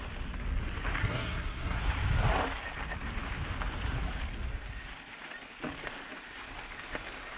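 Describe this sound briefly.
Mountain bike riding fast down a loose, rocky dirt trail: tyres crunching over gravel and the bike rattling, with wind buffeting the camera microphone as a heavy rumble. A few sharp knocks come from bumps.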